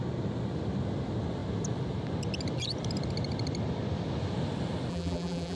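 Steady rush of breaking surf and wind on the beach. About one and a half seconds in, a lovebird gives a single high chirp, then a quick run of rapid, high-pitched chirps lasting just over a second.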